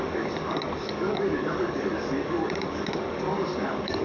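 A chainsaw's plastic fuel tank and fuel line being handled as the line is pulled through the tank. There is soft rubbing and rustling, with scattered small plastic clicks and a cluster of sharper clicks about three seconds in.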